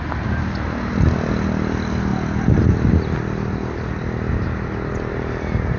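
Motor vehicle engine running, a low steady hum of street traffic with a couple of louder swells.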